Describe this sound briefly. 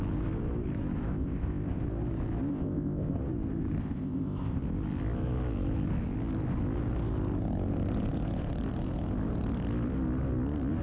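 Single-cylinder four-stroke engine of a Husqvarna FC350 motocross bike racing, its pitch climbing and dropping again and again with throttle and gear changes.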